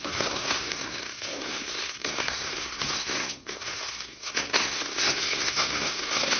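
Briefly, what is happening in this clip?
Shiny metallic gift wrap and foil crinkling and rustling as it is snipped with scissors and pulled apart by hand. It goes in long stretches.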